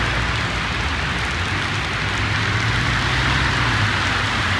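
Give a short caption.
Heavy rain falling steadily on the road and pavement, with cars passing on the wet road and a low rumble that swells and fades as they go by.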